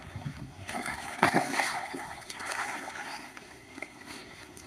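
A big catla thrashing at the surface as it is drawn to the bank on a fishing pole, splashing the water in a run of bursts, loudest about a second in, then quieting down over the last couple of seconds.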